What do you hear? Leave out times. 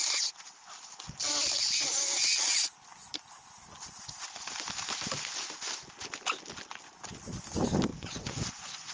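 An animal calling: a short call.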